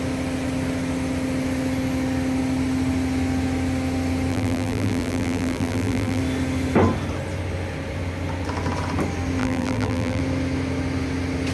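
Sany SH500 diaphragm-wall grab rig running, with a steady engine and hydraulic hum. A single sharp metallic clank comes a little over halfway through, and the steady tone drops out for about two seconds before returning.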